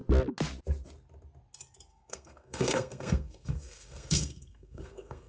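Box cutter slicing through packing tape on a cardboard parcel, heard as a few short, separate scrapes and rustles of the cardboard.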